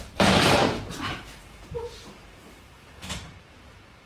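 A loud knock or thump with a rustling tail about half a second in, then a few lighter knocks, as someone moves about close to the microphone.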